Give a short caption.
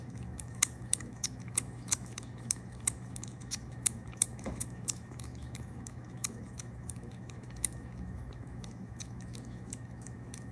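A young kitten suckling milk from a feeding bottle's rubber nipple.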